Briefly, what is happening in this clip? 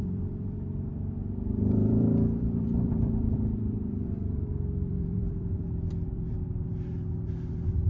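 Luxury SUV engine accelerating over road and tyre noise.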